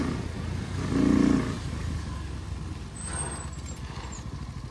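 Motorcycle engine running under way, fitted with a K&N air filter. It gives a brief louder rise in engine note about a second in, then settles to a quieter, steady drone.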